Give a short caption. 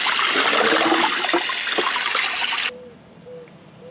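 Running water from a tap pouring and splashing onto a large catfish and into a concrete sink while hands rub the slime off its skin.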